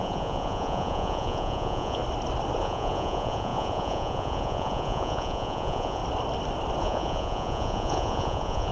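Steady rushing of a fast-flowing river swollen with spring thaw water.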